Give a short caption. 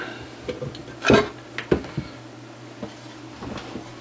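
Metal parts of an LED PAR can clinking and knocking as it is taken apart by hand, the mounting bracket lifted off and the rear panel pulled out. A few scattered knocks.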